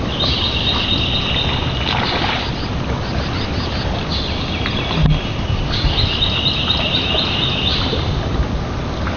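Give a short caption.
A songbird trilling in the woods.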